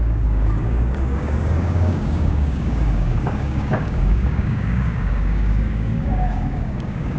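Steady low rumble of background noise, with faint voices and two light knocks about three and a half seconds in.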